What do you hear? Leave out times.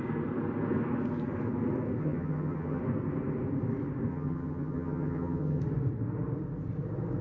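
A loud, steady engine drone whose pitch slowly drifts up and down.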